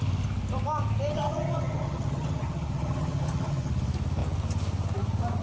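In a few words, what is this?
engine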